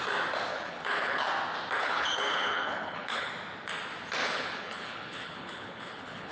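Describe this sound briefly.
Table tennis ball clicking back and forth between the rubber paddles and the table in two short rallies, each a quick run of sharp clicks, with pauses between them.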